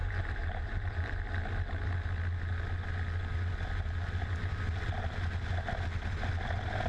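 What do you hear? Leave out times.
Mil Mi-24 helicopter in fast, low flight, heard from a camera mounted on its outside: a steady low drone of rotor and turbine engines with a fainter steady whine above it, starting abruptly.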